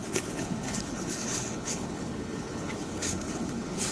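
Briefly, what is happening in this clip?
Crumpled newspaper and twig kindling in a metal drum rustling and crackling as the paper is lit and handled, with a few sharp clicks and snaps.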